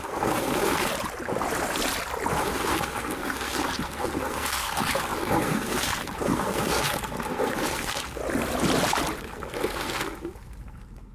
Soundscapes > Nature
A recording of me wading through water knee deep.